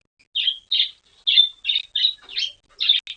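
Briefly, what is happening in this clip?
Indian ringneck parakeets giving rapid high-pitched chirping chatter during mating.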